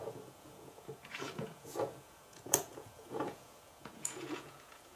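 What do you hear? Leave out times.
K'nex plastic rods and connectors being handled and snapped together: irregular plastic clicks and light knocks, a few of them sharper snaps.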